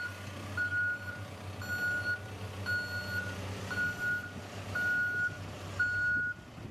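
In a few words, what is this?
backhoe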